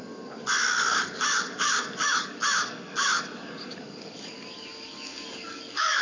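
Crow cawing: one long caw followed by four shorter caws about half a second apart, then another run of caws beginning near the end.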